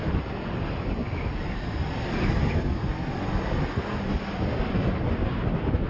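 Honda CB500X's parallel-twin engine running while the motorcycle is ridden along, mixed with heavy wind buffeting on the microphone.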